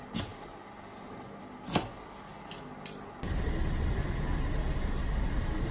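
A few sharp clicks and knocks as kitchen items are handled on a counter, then, from about three and a half seconds in, a loud steady low rumble inside a vehicle moving through heavy rain.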